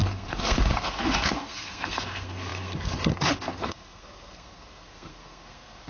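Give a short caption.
Irregular knocks, scrapes and rustles of a coffee maker being packed into a cardboard box and the box being handled.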